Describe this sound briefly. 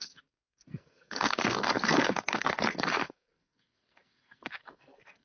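Handling noise from a smartphone being held and turned: fingers rubbing and knocking on the phone close to its microphone. It comes as scattered crackles.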